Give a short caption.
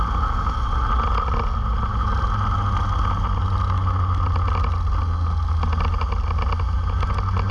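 Go-kart engines running at racing speed in a close pack, heard from onboard a kart, loud and steady, with the engine pitch rising and falling now and then through the corners.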